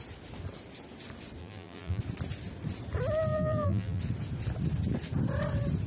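A calico cat meows twice: a short meow that rises and then holds level about three seconds in, and a fainter one near the end. Low rubbing and bumping noise runs underneath.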